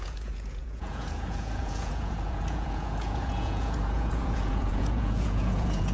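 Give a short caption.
City street noise: a steady low rumble of road traffic.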